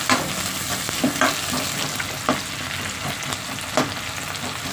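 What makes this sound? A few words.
frying food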